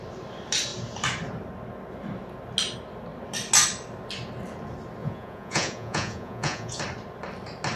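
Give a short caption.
Eating sounds: a plastic spoon and fingers clicking and scraping on a metal compartment tray, with chewing, in about a dozen short, irregular clicks.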